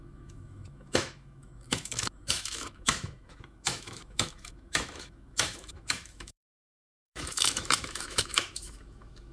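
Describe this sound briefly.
Doll packaging being opened: scissors snipping and plastic blister packaging and cardboard being handled, heard as an irregular run of sharp clicks, crackles and rustles.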